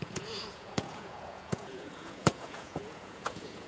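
Football (soccer ball) being kicked back and forth in a passing drill: a series of sharp kicks at irregular intervals, the loudest about two and a half seconds in. Faint voices of players calling in the background.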